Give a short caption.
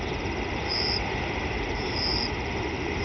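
Bush ambience.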